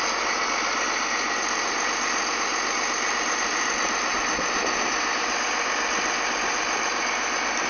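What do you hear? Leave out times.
Tigercat grapple skidder's diesel engine idling steadily.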